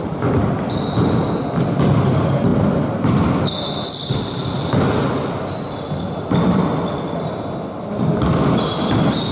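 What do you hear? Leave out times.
Basketball game on a hardwood gym floor: the ball bouncing, players' footsteps and repeated short, high sneaker squeaks, echoing in the large hall.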